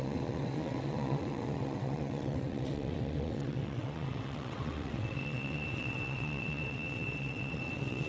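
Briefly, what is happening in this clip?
Running noise inside a Škoda 15T low-floor tram under way: a steady low rumble with faint whines gliding up and down in pitch.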